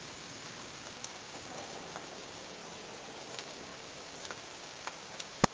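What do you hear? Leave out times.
Steady hiss of heavy rain in a night thunderstorm.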